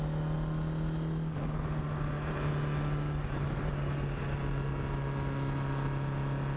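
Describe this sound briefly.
1982 Suzuki GS1100E's air-cooled inline-four engine running under way, heard from on the bike.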